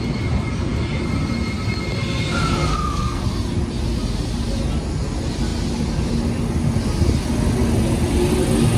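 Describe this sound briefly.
An electric train running past: a steady rumble with a motor whine that glides down and up in pitch.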